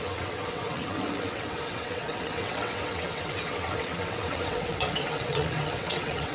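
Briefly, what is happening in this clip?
Khoya-and-wheat-flour gulab jamun balls deep-frying in hot oil: a quiet, steady sizzle of bubbling oil.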